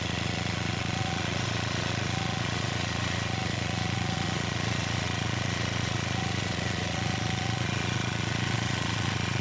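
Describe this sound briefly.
Excell HD1500 portable generator's four-stroke Mitsubishi engine running at a steady speed.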